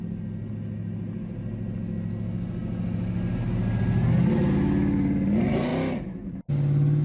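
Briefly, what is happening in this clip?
Loud exhaust of a Chevrolet Caprice donk, revving up and down as the car pulls away and drives off.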